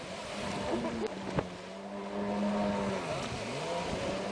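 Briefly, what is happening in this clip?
Stand-up jet ski engine running at steady revs while it turns.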